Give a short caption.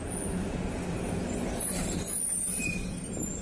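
Mascarello Granmetro city bus on a VW 26.330 OTA chassis with a Cummins ISL diesel, engine running as it pulls in, with air-brake hissing and short high brake squeals.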